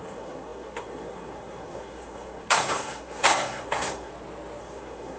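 Kitchen utensils and a baking pan being set down on a countertop: a faint tap about half a second in, then three sharp clatters in quick succession a little past the middle, over a faint steady background hum.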